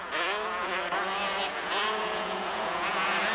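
Two-stroke motocross bike engines revving, their buzzing pitch rising and falling with the throttle as the bikes race on a dirt track; more than one engine is heard at once.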